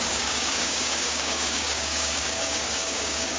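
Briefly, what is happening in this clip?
A faint hum.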